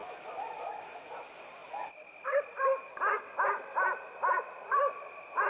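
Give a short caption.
Rural night ambience.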